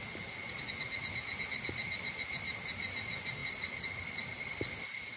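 Insects chirping in a steady high trill that pulses about five times a second for a few seconds, then evens out.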